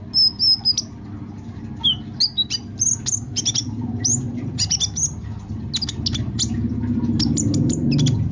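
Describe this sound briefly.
Male kolibri ninja (van Hasselt's sunbird) singing hard.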